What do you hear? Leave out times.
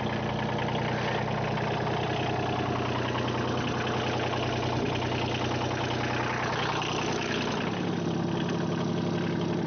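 Engines idling steadily: the portable bandsaw mill's engine and a compact tractor.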